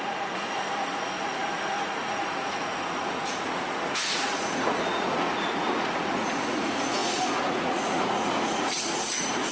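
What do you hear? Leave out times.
SuperVia electric commuter train running on the rails: a steady rumble and rattle of wheels on track.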